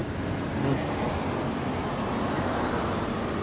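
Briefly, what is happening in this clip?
Wind rushing over the phone's microphone at an open car window, over the road noise of the moving car.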